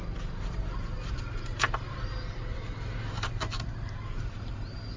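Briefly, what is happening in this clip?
A knife clicking against a metal plate as watermelon is cut on it.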